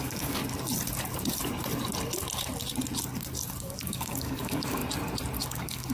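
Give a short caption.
American mink chewing and biting into a raw mackerel: many small, irregular clicks and crunches.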